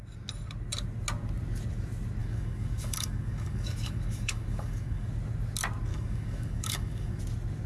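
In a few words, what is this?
clutch adjusting bolt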